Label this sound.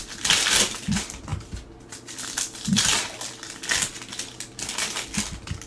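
card pack wrapper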